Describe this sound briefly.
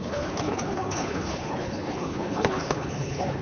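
Indistinct chatter of many people talking at once at café tables, a steady background babble.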